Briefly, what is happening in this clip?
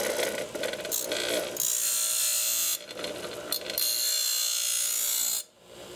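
Delta 6-inch bench grinder running with a steady hum while a steel lawn mower blade is sharpened against its wheel.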